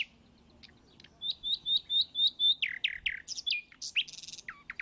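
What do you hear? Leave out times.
Thrush nightingale singing.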